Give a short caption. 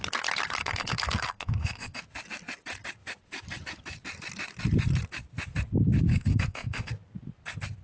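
Aerosol spray-paint can hissing in short bursts, amid rapid clicking and rubbing handling noise and occasional low thumps.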